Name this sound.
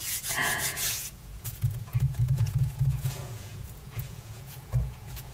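hands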